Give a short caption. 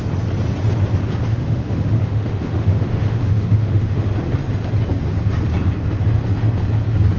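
Freight train of double-stack intermodal well cars rolling past, the steady rumble of steel wheels on the rails.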